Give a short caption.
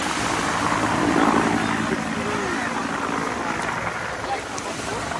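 Helicopter flying low overhead with a steady drone, mixed with the chatter of a crowd of voices.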